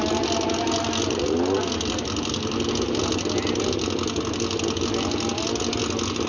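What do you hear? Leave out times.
Modified competition car engines on a dirt-trial course, run hard at high revs.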